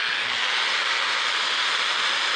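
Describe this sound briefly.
Old truck brake lining being cut to shape.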